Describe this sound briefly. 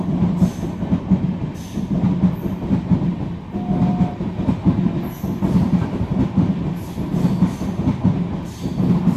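Passenger train coaches rolling past at close range: a continuous loud rumble with a repeated clickety-clack of wheels over the rail joints.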